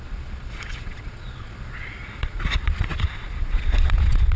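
Water splashing and knocks around a float tube as a caught bass is let go, with a few sharp knocks near the middle and a low rumble building from about three and a half seconds in.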